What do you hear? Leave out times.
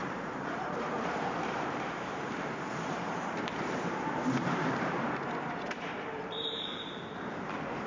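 Ice hockey skates scraping and gliding on rink ice, heard as a steady hiss of noise.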